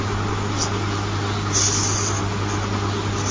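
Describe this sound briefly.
Felt-tip marker scratching on paper in quick, faint strokes while colouring in an area.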